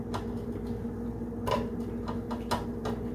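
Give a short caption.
A few sharp clicks and knocks of a metal spatula and hands against a nonstick frying pan.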